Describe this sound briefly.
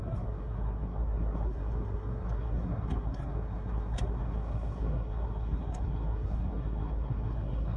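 Steady low rumble of a car's engine and tyres heard inside the cabin while cruising on a motorway.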